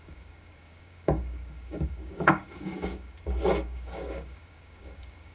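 A wooden block knocked down onto a workbench top, then slid and shifted across it in about five short scrapes and knocks, over a steady low hum.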